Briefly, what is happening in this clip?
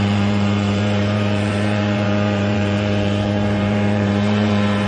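A steady low mechanical hum with strong, evenly spaced overtones, like a machine or engine running without change.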